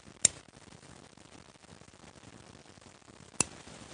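Two sharp metallic clicks about three seconds apart from a stainless steel hemostat clamp being worked in the hand, its ratchet catching or its jaws snapping. Otherwise only faint outdoor background.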